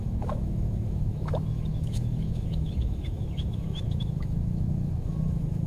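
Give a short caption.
Wind buffeting the microphone in a steady low rumble.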